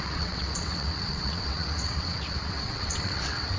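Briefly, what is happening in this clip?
Insects trilling in one unbroken high, steady tone.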